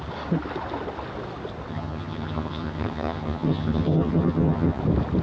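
Wind buffeting the microphone in irregular low gusts, growing stronger and gustier from about halfway through, over water washing against the jetty's granite rocks.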